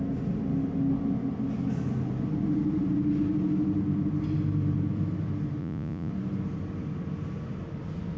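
Low, steady rumbling drone with several held low tones and a few faint crackles, from the soundtrack of a museum projection played over loudspeakers; it fades slightly near the end.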